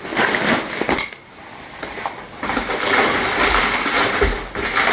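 Parcel packaging being handled: a few light knocks and a sharp click about a second in, then a longer stretch of crinkling and rustling as the package is picked up.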